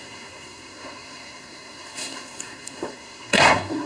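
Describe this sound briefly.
Kitchen knife paring and scraping a small vegetable by hand: soft scrapes and light clicks, with three knocks on the wooden table.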